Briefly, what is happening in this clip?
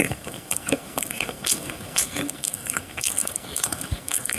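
Slate pencils bitten and chewed right at a small clip-on microphone: dense, sharp crunching and cracking of the brittle stone.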